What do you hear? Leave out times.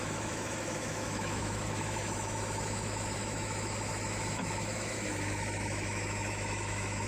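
JCB 3DX backhoe loader's diesel engine running steadily close by while the machine sits stuck in deep mud.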